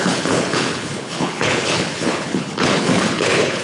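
Dancers' sneakers stepping and tapping on a hardwood studio floor in Charleston footwork, as a scattering of short taps and scuffs at an uneven beat.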